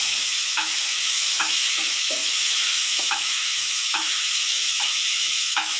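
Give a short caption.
Boiled chickpeas sizzling in hot tempered oil in a pan while a steel spatula stirs them.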